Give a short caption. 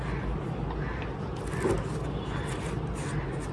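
Pages of a paperback manga volume being flipped through by hand: a run of soft paper rustles and flicks over a steady low background hum.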